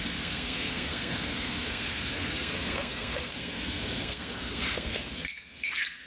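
Vinegar and baking soda fizzing as red-dyed foam bubbles up and spills over a model volcano: a steady hiss that drops away about five and a half seconds in, followed by a couple of light knocks.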